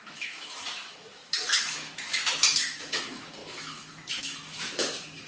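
Metal spoons scraping and clinking against cups of yogurt parfait as several people eat, in a string of short irregular scrapes.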